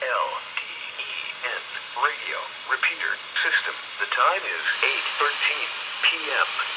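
Voice traffic on a GMRS repeater channel heard through a handheld two-way radio's speaker: thin, narrow-band speech over a steady hiss.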